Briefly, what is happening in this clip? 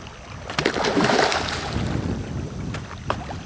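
A school of redfish splashing and churning at the water's surface.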